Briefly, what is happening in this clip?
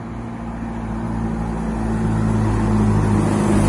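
Trucks driving past one after another, each engine growing louder as it comes near and fading as it goes.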